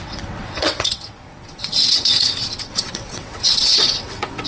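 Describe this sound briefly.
Scattered small metal clicks and clinks as screws and a thin sheet-metal end cover are worked off a Nissan Leaf battery module stack with metal hand tools.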